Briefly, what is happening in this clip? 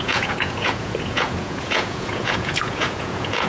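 Someone chewing crisp stir-fried water spinach (morning glory) stems.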